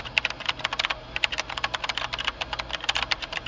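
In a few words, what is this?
clicking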